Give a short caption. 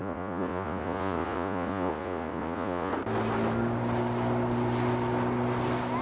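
A bow saw cutting a log.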